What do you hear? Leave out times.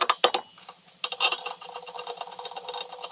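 Metal tools and clamping parts clinking and clattering.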